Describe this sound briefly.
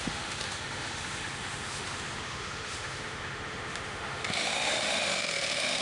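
Two-stroke chainsaw cutting into a felled conifer trunk.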